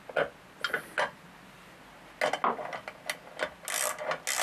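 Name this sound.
ratchet wrench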